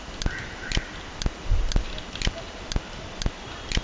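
Steady, regular ticking, about two ticks a second, over a constant hiss.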